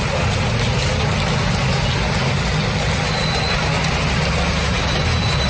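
Steady monsoon rain on a wet street, with the low rumble of passing motor traffic, a motorcycle and a van among it. The rumble grows a little louder near the end as the van passes close.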